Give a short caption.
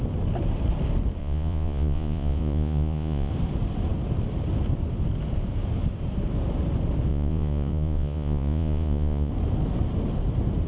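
Airflow buffeting the microphone of a camera mounted on a hang glider in flight: a steady, loud rushing of wind noise, heaviest in the low end.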